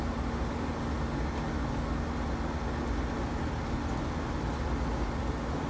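Maruti Suzuki Omni's small three-cylinder petrol engine held near top speed at about 105 km/h, heard inside the cabin: a steady low drone under heavy road and wind noise.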